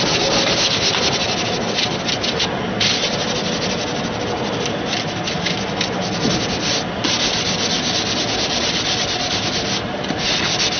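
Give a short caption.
Hand sanding along a motorhome's faded painted side stripe: a hiss of abrasive rubbing in long strokes with brief pauses.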